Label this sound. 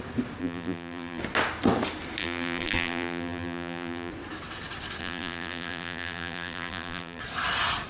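crayon on paper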